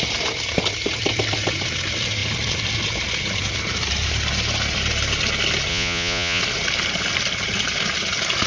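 Tap water pouring steadily into a plastic basin full of small fish, splashing on the water's surface. About half a second in, a few short splashes come as the fish are tipped in from a basket.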